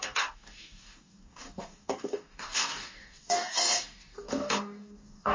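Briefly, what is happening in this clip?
Metal pots, plates and utensils clattering and clinking.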